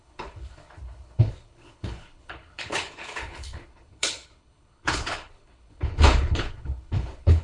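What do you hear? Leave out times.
Workshop door being opened and shut, with a run of knocks, clicks and rustles as things are handled at the wall hooks.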